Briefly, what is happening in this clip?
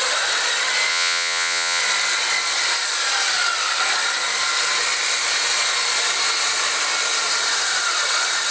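Handheld electric circular saw cutting lengthwise along a long wooden plank, running steadily. Its motor whine wavers up and down in pitch as the blade takes the load.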